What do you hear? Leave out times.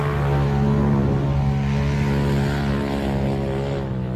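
Off-road side-by-side UTV engine held at high revs under hard throttle, a steady drone.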